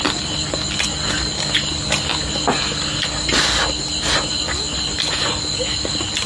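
Crickets trilling steadily, with scattered sharp clicks and a short rustle about three and a half seconds in as a grilled frog is handled and lifted from a wicker basket.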